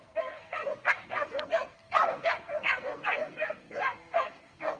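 Dogs barking in rapid, repeated barks, about four a second.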